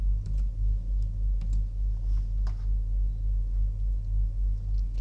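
A few scattered computer keyboard keystrokes and mouse clicks while a search word is typed, over a steady low hum that is louder than the clicks.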